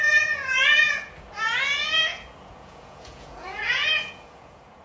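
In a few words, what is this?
cat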